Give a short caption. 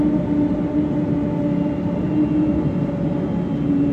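Light-rail car running at speed, heard from inside the passenger cabin: a steady whine of the drive motors and gearing over the rumble of wheels on the track.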